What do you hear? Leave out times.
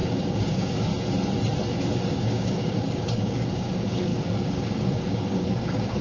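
A steady motor hum, loud and unchanging, with a few faint clicks.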